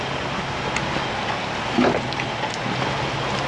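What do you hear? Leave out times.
Ford Bronco crawling slowly down a rock ledge, its engine running low and steady.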